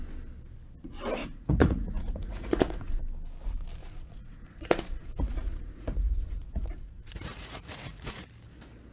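Plastic shrink-wrap being torn and peeled off a sealed trading-card box, in several short crinkly rips, the longest near the end.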